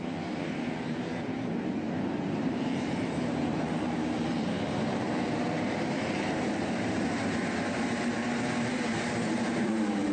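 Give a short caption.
Several 125cc four-stroke underbone racing motorcycles revving hard as they pass in a pack, their engine notes climbing and falling again and again through the gear changes.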